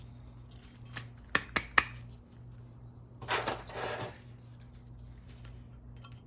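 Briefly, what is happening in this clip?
Scattered metallic clinks and knocks as steel valves, springs and tools are handled against the aluminium casting of a Ford 4R100 auxiliary valve body on a metal workbench. They come a few at a time.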